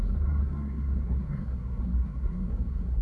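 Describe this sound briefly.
Wind rumbling steadily on an action camera's microphone while hanging under a parasail.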